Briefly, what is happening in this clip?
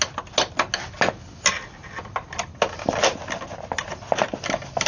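Irregular metallic clicks and taps of a hand tool tightening the bolts that fix a padded cushion onto a metal wheelchair armrest frame.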